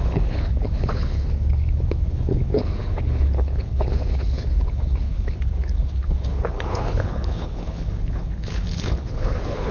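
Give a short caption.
Close-up eating sounds: toast being bitten and chewed, with small crunches and mouth clicks scattered through. A steady low hum runs underneath.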